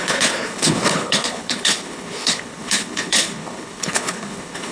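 A run of sharp, light clicks and taps, several a second at first, then thinning to a few single clicks, the loudest a little past the middle, and dying away to faint ticks.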